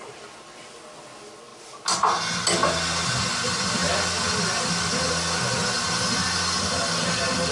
Rte des Bruyères, Longuenesse, France - Longuenesse - Pas-de-Calais - Centre de Détention
Longuenesse - Pas-de-Calais
Centre de Détention
intérieur cellule
Hauts-de-France, France métropolitaine, France, 12 May 2022